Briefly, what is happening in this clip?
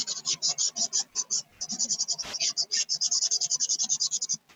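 Felt-tip marker scribbling back and forth on paper to colour in a small shape.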